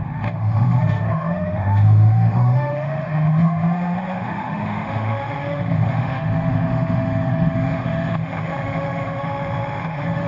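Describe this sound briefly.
BMW M3 race car's engine heard from inside the cockpit under hard acceleration.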